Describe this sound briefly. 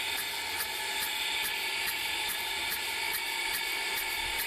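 2-inch rain gun impact sprinkler running: its spring-loaded swing arm ticks rapidly and steadily as it swings through the water jet, over a steady hiss of spray.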